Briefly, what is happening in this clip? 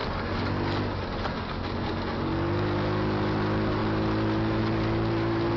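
Go-kart engine running loudly under way.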